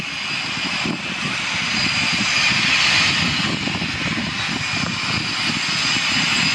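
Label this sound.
tugboat engine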